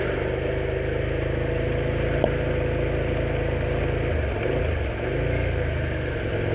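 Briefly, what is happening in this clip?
Suzuki SV650's V-twin engine running at low road speed, its pitch slowly rising and falling as the bike speeds up and slows, over a steady hiss of tyres on a wet road.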